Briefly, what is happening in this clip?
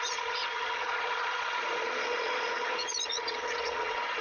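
Jet airliner cabin noise during the climb after takeoff: a steady engine hiss with a constant hum tone.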